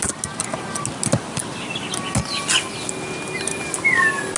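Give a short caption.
Computer keyboard keystrokes: scattered sharp clicks, a few close together, as a word is typed.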